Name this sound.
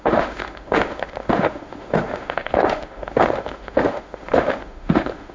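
footsteps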